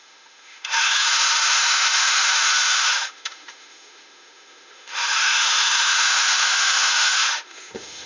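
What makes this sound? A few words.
sewing machine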